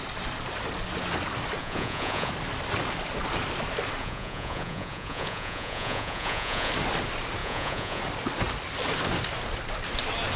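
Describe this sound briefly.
Water rushing and splashing along the hull of a Melonseed skiff under sail, with wind buffeting the microphone.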